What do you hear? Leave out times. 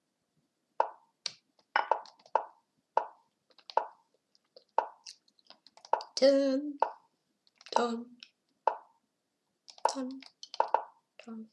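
Lichess piece-move sounds.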